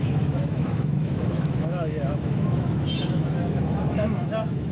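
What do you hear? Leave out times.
Busy street ambience: a steady low rumble of vehicle engines and traffic, with other people's voices talking in the background.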